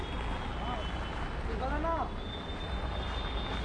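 Steady low rumble of vehicle engines and street noise, with two brief bursts of voices, about one and two seconds in.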